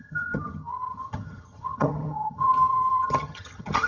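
A man whistling a slow tune, single clear notes stepping down and up in pitch. Several sharp knocks and clunks of handling things in the kitchen come in between, the loudest about two seconds in.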